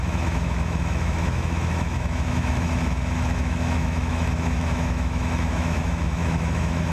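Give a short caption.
Light aircraft in flight: steady drone of its engine and propeller over a constant rush of wind noise.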